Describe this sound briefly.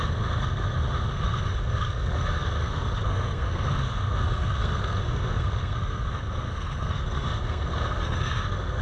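Yamaha MT-07 parallel-twin engine running steadily at highway cruising speed, heard from the rider's position along with a constant heavy rush of wind and road noise.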